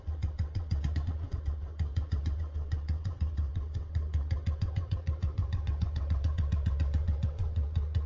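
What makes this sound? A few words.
motorcycle engine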